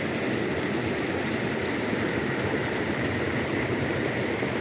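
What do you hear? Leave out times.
Fast white water rushing over rocks below a reservoir spillway, a steady unbroken rush.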